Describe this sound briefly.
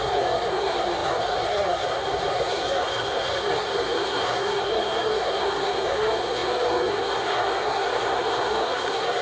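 Electric concrete saw cutting through old, thick concrete on a wet slab: a steady, loud grinding of motor and blade.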